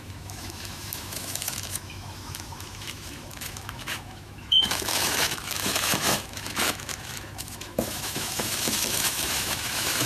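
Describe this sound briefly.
Plastic bubble wrap crinkling and rustling in irregular stretches as a wrapped bundle is handled and pulled out of a cardboard box.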